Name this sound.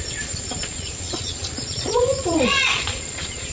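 chicken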